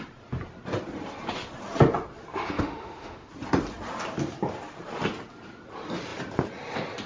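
Cardboard box flaps being folded open and a foam packing sheet lifted out, making an uneven run of scraping, rustling and soft knocks.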